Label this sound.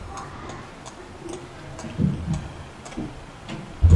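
clicks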